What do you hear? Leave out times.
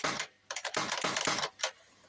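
Handling clatter from a homemade SA80-style rifle body built around a CO2 BB pistol.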